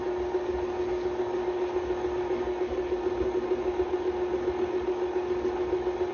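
KitchenAid stand mixer running steadily on low speed, its rubber-edged beater mixing batter in the bowl: a constant motor hum.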